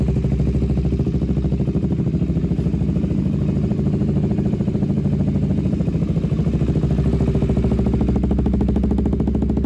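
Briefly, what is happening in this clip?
KTM Duke 200's single-cylinder engine idling steadily through an aftermarket Akrapovic-branded slip-on exhaust, loud and even.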